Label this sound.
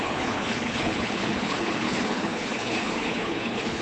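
machinery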